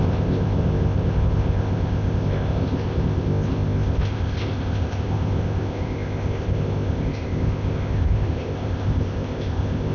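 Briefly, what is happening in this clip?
MAN Lion's City A21 city bus heard from the cab, running with a steady low rumble of engine, drivetrain and road. A couple of light knocks come through.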